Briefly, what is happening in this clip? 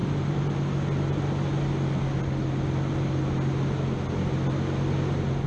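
An off-road four-wheel-drive vehicle's engine.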